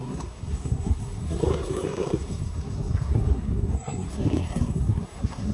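Tabby cat purring close to the microphone, a steady low rumble of quick pulses.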